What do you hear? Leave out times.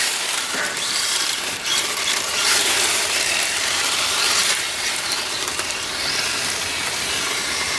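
Electric RC drift car (Kyosho Fazer VE-X) running on asphalt: a high-pitched motor and drivetrain whine that surges and eases with the throttle as the car slides through drifts, with tyre scrub on the tarmac.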